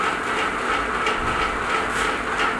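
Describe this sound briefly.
Ceiling fan running steadily: an even whir with a fast, regular ticking.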